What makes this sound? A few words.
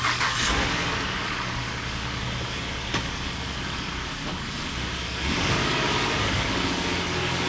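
truck engine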